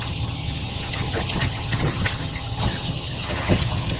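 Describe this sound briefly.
Steady high-pitched insect chorus, with a few faint ticks and taps.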